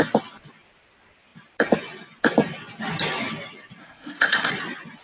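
Computer mouse clicks and keyboard keystrokes: a few separate clicks, then a quick run of keystrokes near the end as a web address is typed.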